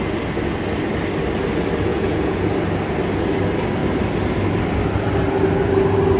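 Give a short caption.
Steady hum and rumble of supermarket indoor ambience.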